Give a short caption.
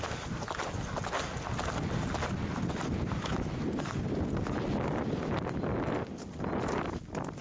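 An event horse's hooves beating on turf in a fast, continuous rhythm at the gallop, heard close up from the rider's helmet.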